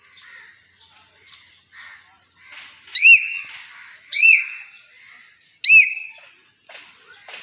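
Hill myna giving three loud whistles a little over a second apart, each note arching up and down in pitch and then trailing off on a level tone, with faint short calls between them.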